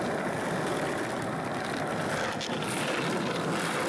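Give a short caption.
Skateboard wheels rolling over rough asphalt, a steady loud rumble.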